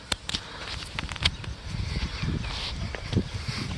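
Light rain starting: scattered raindrops ticking one by one close to the microphone, over a low rumble of wind on the mic.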